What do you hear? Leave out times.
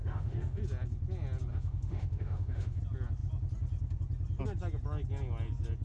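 Polaris RZR side-by-side's engine running at low revs, a steady deep rumble, with people talking over it.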